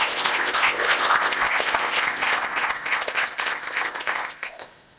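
Audience applauding: many hands clapping densely, then thinning out and dying away near the end.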